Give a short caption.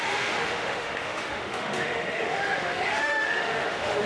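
Spectators in an ice rink talking and calling out over the noise of a hockey game.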